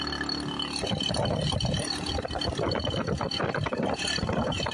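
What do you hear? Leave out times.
A vehicle engine running steadily while travelling over sand.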